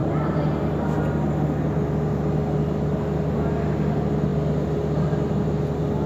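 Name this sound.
machinery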